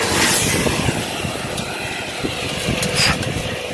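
Road traffic: a motor scooter passing, louder in the first second and then fading, over a steady rushing noise.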